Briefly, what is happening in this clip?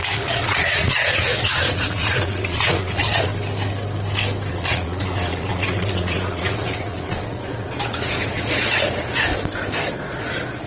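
Rottweiler crunching and chewing prawn crackers.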